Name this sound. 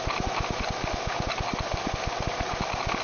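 helicopter rotor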